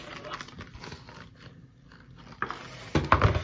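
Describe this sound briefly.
Pages of a book being handled and turned.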